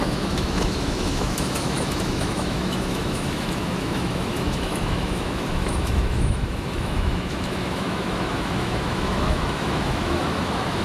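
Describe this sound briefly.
Street traffic noise.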